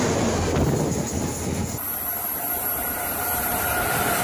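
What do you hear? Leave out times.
Amtrak passenger train, an ACS-64 electric locomotive hauling Amfleet coaches, passing close by at speed.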